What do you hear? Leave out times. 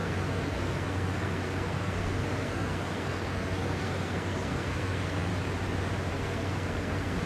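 Steady room noise: an even hiss with a constant low hum underneath, unchanging throughout.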